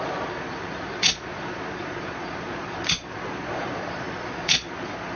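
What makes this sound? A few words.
electronic lock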